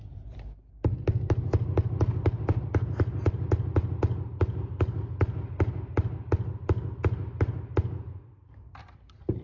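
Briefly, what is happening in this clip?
Small hammer tapping a brushless motor stator down into the Makita DHS680's plastic motor housing.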